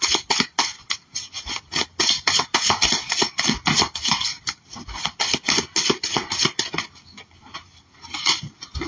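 A deck of oracle cards being shuffled by hand: a rapid run of soft card slaps and flicks for about seven seconds that stops, then a couple of single taps near the end.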